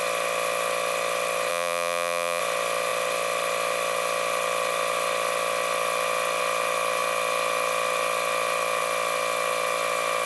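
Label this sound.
tire inflator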